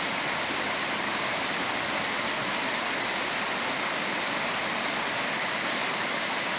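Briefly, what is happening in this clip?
Water of a small rocky stream running over stones, a steady rushing sound.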